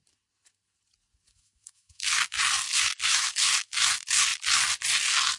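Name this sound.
velcro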